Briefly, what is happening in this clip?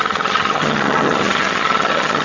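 African lovegrass burning fiercely in a live grass fire: a steady rushing noise of flame packed with rapid, continuous crackling. A steady high tone runs underneath.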